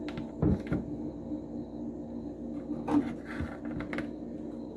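A lidded clear plastic container handled on a kitchen countertop: a sharp knock under a second in, then light scraping and rubbing of the plastic about three seconds in. A faint steady hum runs underneath.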